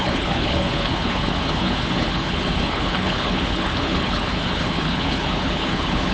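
Steady background hiss with a couple of very faint ticks; the winding of wire onto the ferrite toroid makes no clear sound.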